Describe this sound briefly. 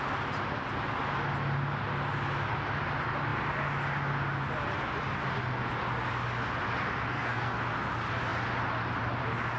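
Steady rushing jet noise of an Airbus A320neo's CFM LEAP-1A engines at taxi idle, heard across the airfield.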